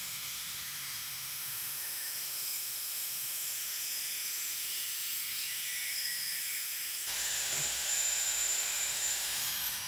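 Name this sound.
electric motor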